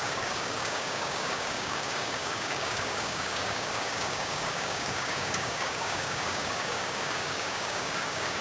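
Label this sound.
rain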